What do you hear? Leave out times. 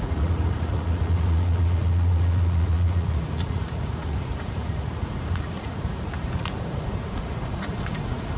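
Outdoor ambience: a steady high-pitched insect drone, under a low rumble that swells and fades a few times, with a few faint clicks.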